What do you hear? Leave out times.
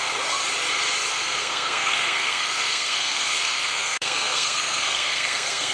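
Steam locomotive 423.0145 rumbling and rattling on the rails.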